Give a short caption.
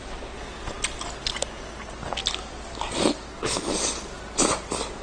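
Biting into a milk-dipped biscuit and chewing it close to the microphone: scattered sharp crunches and mouth sounds.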